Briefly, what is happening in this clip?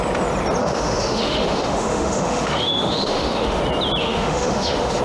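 Songbirds chirping and trilling in quick, high calls over a steady, faint low rumble of outdoor background noise.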